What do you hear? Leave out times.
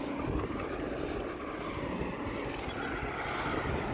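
Wind rushing over the microphone with a low, steady road rumble as a bicycle is ridden along a paved road.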